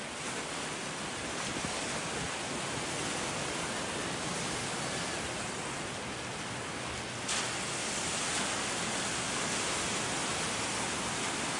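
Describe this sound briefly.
Ocean surf breaking and washing over a coastal rock shelf: a steady, even rush of waves.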